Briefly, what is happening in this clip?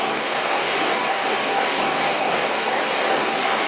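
Steady cockpit drone of a light airplane's piston engine and propeller in flight, with a steady high tone running through it.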